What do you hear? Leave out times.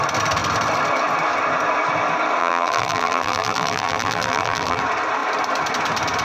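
Homemade electric banana-trunk chopper, its spinning cutter shredding a banana stem as it is pushed in, with a steady, fast chatter.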